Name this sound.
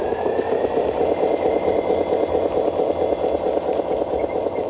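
RC truck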